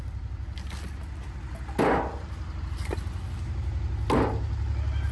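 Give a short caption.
Axe chopping firewood.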